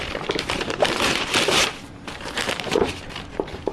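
Paper and plastic packaging crinkling and rustling as it is pulled off a cardboard box by hand, in irregular bursts with a few sharp clicks in the second half.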